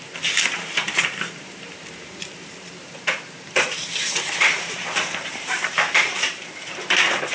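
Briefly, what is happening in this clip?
Handling noise: irregular rustling and scraping with a few sharp clicks.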